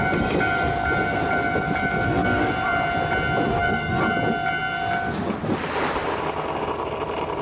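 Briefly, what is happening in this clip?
Japanese level-crossing warning bell ringing steadily while an Iyo Railway Takahama Line electric train rolls past, its wheels clacking over the rail joints.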